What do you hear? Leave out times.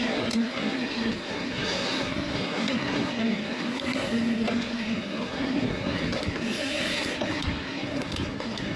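Mountain bike being ridden along a dry dirt trail: steady rolling noise with frequent clicks and rattles from the bike.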